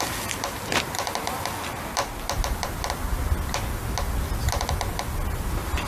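A run of sharp, irregular clicks and taps, sometimes in quick clusters, with a low rumble coming in about halfway through.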